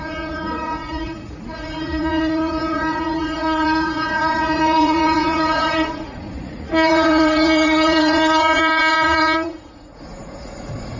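WAP-7 electric locomotive's air horn sounding three long, steady blasts as the express approaches; the last blast is the loudest. After the horn stops, the rumble of the oncoming train grows louder.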